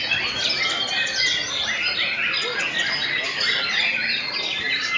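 White-rumped shamas (murai batu) in contest cages singing and calling together, a dense mass of overlapping chirps and whistles with no pause.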